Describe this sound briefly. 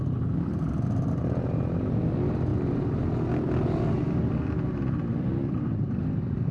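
Trail motorcycle engines running and revving, their pitch rising and falling repeatedly.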